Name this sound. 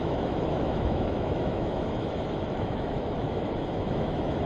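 ocean waves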